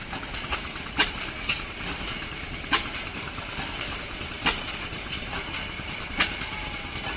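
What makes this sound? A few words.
stationary engine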